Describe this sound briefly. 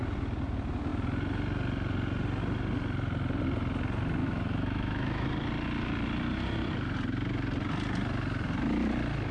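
Dirt bike engine running under load on a trail, the throttle opening and closing so its pitch keeps rising and falling.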